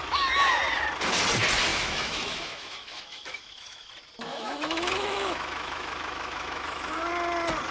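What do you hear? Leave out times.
Tractor engine running steadily.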